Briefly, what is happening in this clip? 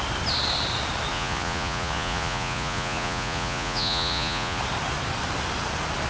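Soft, even rush of a waterfall.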